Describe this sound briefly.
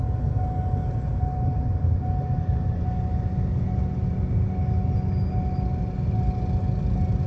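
Passenger train carriages rumbling steadily past over the rails, heard from inside a car waiting at the level crossing, with a steady high tone running throughout.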